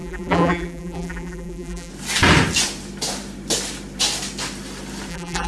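Kitchen cupboard doors and put-away items knocking: a series of knocks and clicks, the loudest a heavy thud near the middle.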